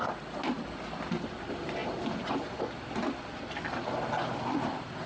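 Asian elephants eating bananas: irregular crunching, rustling and knocks as they pick the fruit up with their trunks and chew.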